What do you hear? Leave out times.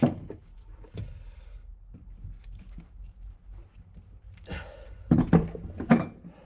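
Metal clinks and knocks of hand tools working on a car driveshaft, a circlip being taken off ahead of removing the CV boot.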